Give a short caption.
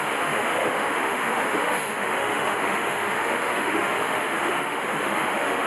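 Small waterfall spilling into a stream pool: a steady rushing of water.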